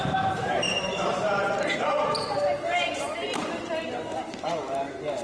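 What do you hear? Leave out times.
Trainers squeaking and feet thudding on a sports-hall floor as players run and cut, with indistinct voices echoing around the hall.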